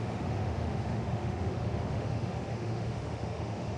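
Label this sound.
wind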